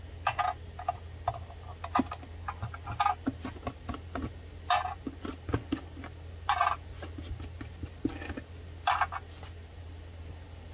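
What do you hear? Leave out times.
Irregular clicks, taps and knocks of small plastic ink cartridges and continuous ink system parts being handled, over a steady low hum.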